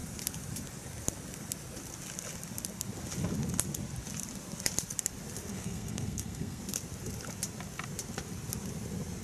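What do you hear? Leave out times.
Forest ambience.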